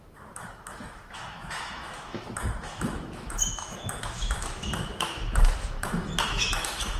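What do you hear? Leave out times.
Table tennis rally.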